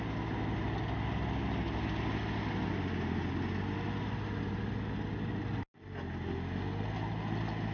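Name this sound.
lawn tractor engine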